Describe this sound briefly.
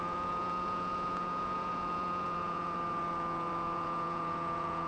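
Radio-controlled Cessna 337 model plane's motor and propeller, recorded on board.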